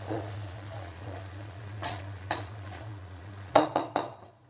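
Spatula stirring and scraping fried rice around a wok as it sizzles. A few sharp clacks of the spatula against the wok come about two seconds in and in a quick cluster near the end, over a steady low hum.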